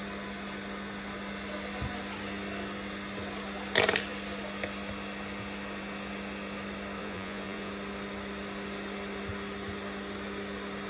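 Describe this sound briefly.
A steady machine hum runs throughout.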